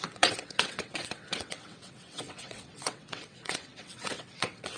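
A deck of divination cards being shuffled by hand: soft, irregular card snaps and flicks, about two or three a second.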